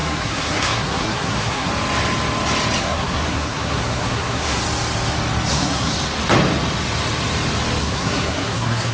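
Industrial quilting machines running in a large workshop: a steady low mechanical hum with a few light clicks, and one sharp knock about six and a half seconds in.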